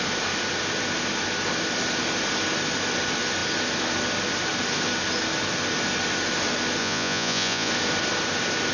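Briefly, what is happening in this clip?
Pneumatic valve grinder running steadily: an even hiss with a thin steady whine over a faint hum.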